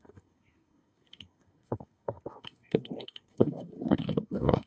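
Dry bamboo twigs and leaf litter crackling and rustling in irregular bursts as a hand pushes through a bamboo clump, busiest in the second half.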